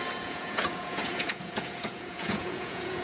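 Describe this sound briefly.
Automatic chain-making machine running: a steady mechanical hum with a few held tones, broken by frequent irregular metallic clanks and clicks as steel chain is worked through it.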